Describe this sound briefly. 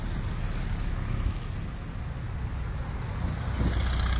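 Vehicles driving past one after another: a WWII army jeep's engine.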